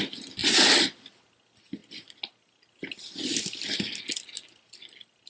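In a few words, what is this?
glass beads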